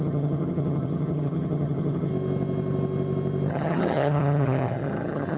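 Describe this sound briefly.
Exhaust of a 1988 Toyota Celica All-Trac's turbocharged 2.0-litre four-cylinder, heard at the tailpipe, idling steadily.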